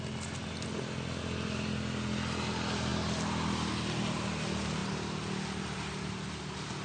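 A motor vehicle's engine running with a steady low hum that grows louder toward the middle and then fades, as of a vehicle passing by.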